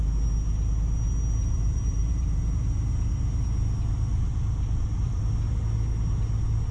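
Steady drone of a heavy truck's diesel engine and road noise heard from inside the cab while cruising on the highway, with a faint, steady high whine above it.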